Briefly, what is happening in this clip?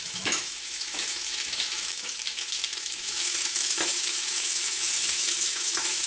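Sliced onions frying in olive oil in a stainless steel pressure cooker pot, sizzling steadily as they soften without browning.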